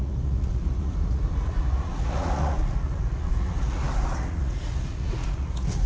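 Car driving, heard through a dashcam mic inside the cabin: a loud, steady low rumble of road and engine noise with a rushing, wind-like hiss that swells twice.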